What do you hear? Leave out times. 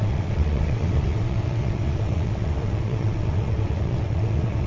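Peterbilt 579 semi truck going steadily down the road: a low, even engine drone with a steady hiss of road noise over it.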